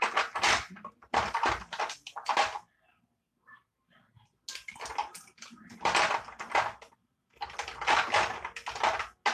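Rummaging through a collection of plastic lip-product tubes and cases: clattering and rustling in three spells, with a near-silent pause about two and a half to four seconds in.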